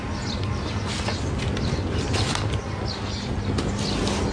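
Wood fire burning in a metal barrel stove, faint, with a few sharp crackles, and birds chirping in the background.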